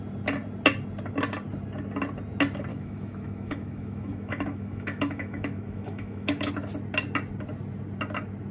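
Camshaft of a 6.0-litre LQ9 V8 being slid out of the engine block by hand, its lobes and journals clinking against the cam bearings in a string of irregular light metal clicks.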